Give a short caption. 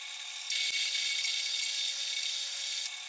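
Metal lathe running with its spindle turning, a twist drill in the tailstock chuck boring into the workpiece held in the chuck.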